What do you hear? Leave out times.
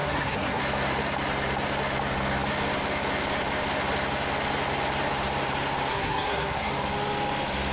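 Heavy-equipment diesel engine running steadily, with a fainter steady whine above the drone.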